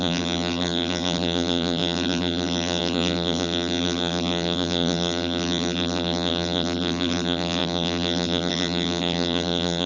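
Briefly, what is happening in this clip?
A handheld tooling repair welder buzzing as its copper electrode fuses a thin filler strip onto a steel mold surface, a steady, rapid buzz with no pauses.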